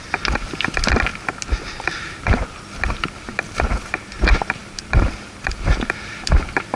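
Footsteps crunching over stones and gravel, an uneven run of sharp crunches and clicks, a few each second.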